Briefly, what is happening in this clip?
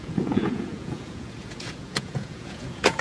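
Scattered sharp clicks.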